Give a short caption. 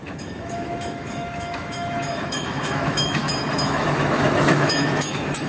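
Children's ride-on train running along its small rail track and passing close by, its wheels making a regular clicking over the rails.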